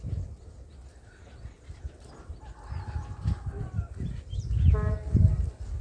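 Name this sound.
wind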